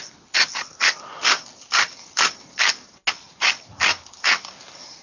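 Hand-twisted salt grinder grinding salt: a run of short, evenly spaced grinding crunches, about two a second.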